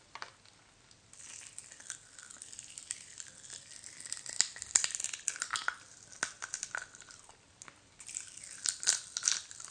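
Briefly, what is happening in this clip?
Popping candy crackling and snapping in the mouth: irregular sharp little pops and clicks over wet chewing sounds, with a light rustle of the candy sachet.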